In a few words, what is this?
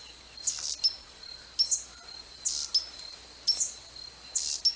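hummingbird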